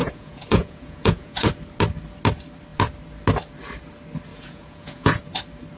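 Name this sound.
tapping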